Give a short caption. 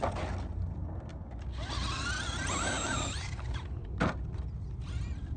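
Brushless electric motor and gears of a Traxxas Slash 2WD radio-control monster truck whining in several bursts of acceleration, the high-pitched whine rising and falling in pitch as the throttle is worked.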